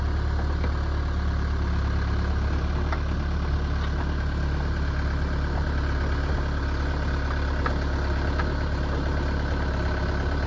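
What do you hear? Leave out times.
Caterpillar 307 mini excavator's diesel engine running steadily while the machine lifts and carries a large uprooted stump in its bucket and thumb.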